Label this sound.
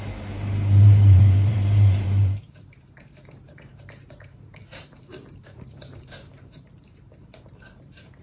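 cat licking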